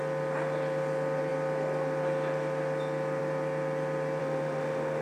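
Live band's amplified instruments holding a loud, steady drone of sustained tones, with no drumbeat.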